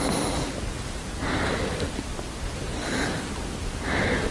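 A person breathing close to the microphone, a soft breath about every second and a half.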